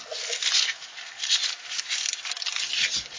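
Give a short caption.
Gloved hands handling a braided air-suspension line and its fittings: scratchy rustling and scraping with small clicks.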